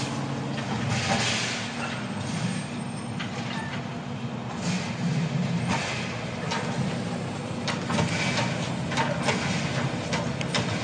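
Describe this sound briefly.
Automated side-loader garbage truck engine running steadily.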